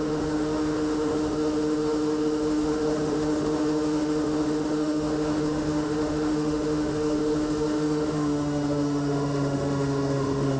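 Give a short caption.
Honda Gyro X TD01 two-stroke 50cc scooter engine idling with a deep, low sound, standing still.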